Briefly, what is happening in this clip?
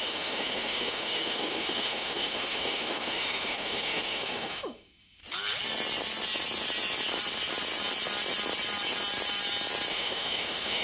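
A carbide burr spun by a power tool grinds into a wheel bearing's hardened-steel outer race stuck in a rear axle tube, cutting a groove so the race can be cracked out.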